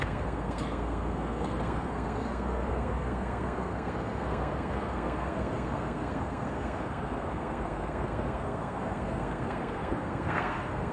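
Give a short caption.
Steady road-traffic and engine noise.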